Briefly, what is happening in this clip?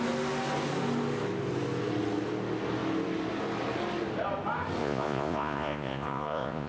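Several IMCA Sportmod dirt-track race cars' V8 engines running at speed around the oval, their overlapping engine notes rising and falling as the cars pass and lift through the turns.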